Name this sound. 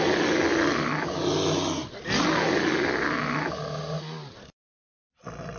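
bear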